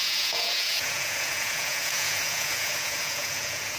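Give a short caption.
Diced tomatoes and onion paste sizzling in hot oil in an aluminium wok while being stirred with a metal spatula.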